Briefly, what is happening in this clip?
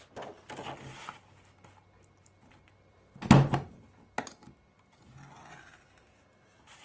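Stampin' Up! Envelope Punch Board in use.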